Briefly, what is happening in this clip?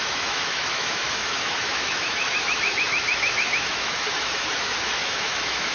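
Waterfall rushing steadily.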